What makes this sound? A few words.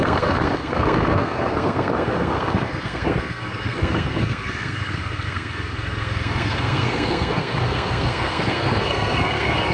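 street traffic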